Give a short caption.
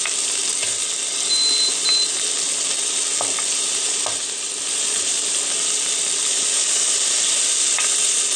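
Chopped onion frying in hot olive oil in a Dutch oven, with a steady sizzle and occasional knocks of a wooden spoon.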